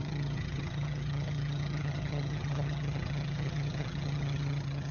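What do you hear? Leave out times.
Four-wheeler (ATV) engine running steadily under load as it tows a dirt bike on a strap along a dirt trail.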